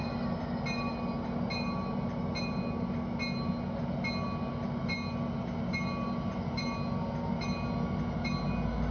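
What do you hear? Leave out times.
Diesel train drawing near and growing louder.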